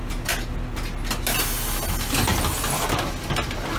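Inside a city bus: the engine's low, steady rumble, with sharp clicks about a second apart in the first half, rattling in the second half and a thump at the very end.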